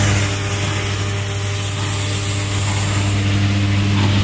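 An automatic micro pump assembly machine running: a steady low electrical hum with an even hiss over it.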